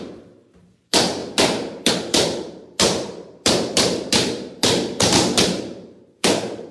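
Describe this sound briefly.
Latex party balloons bursting one after another as they are stabbed with a sword.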